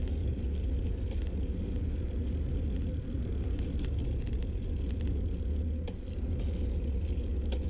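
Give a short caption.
Steady low wind rumble buffeting the microphone of a camera riding along on a moving bicycle, with a few faint ticks and rattles now and then.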